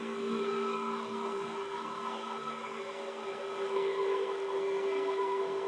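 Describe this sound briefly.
Seibu 2000 series electric commuter train running between stations: a steady whine of the motors and gears with several tones that drift slightly in pitch as the speed changes, over a running rumble.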